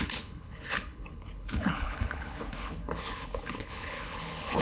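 Cardboard retail box being handled and opened by hand: a few light taps and clicks, then a stretch of cardboard sliding and rubbing as the box opens, and one sharp click near the end.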